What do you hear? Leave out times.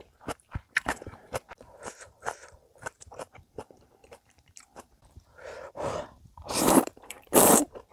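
Close-miked eating of sausage stew.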